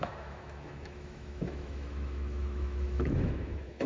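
Pickup truck cab door latch and handling noise: a sharp click about a quarter second in, a low rumble of movement, then a louder clack near the end as the crew cab's rear door is opened.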